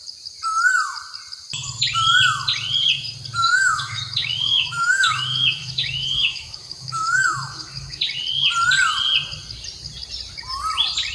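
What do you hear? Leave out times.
Bird calls.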